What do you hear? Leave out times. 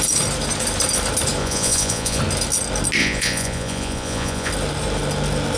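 A few scattered knocks and light clinks of actors moving and handling props on a stage, over a low steady hum.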